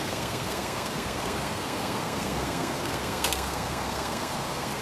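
Steady rushing of a nearby stream, with a short scratchy rustle about three seconds in as twine is wound around the spear shaft.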